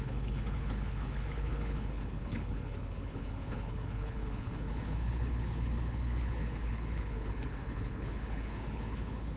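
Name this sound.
dump truck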